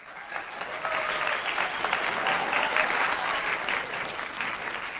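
Audience applauding: many hands clapping, swelling over the first second and tailing off near the end.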